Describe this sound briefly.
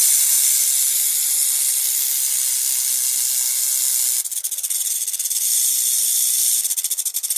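Snake hissing.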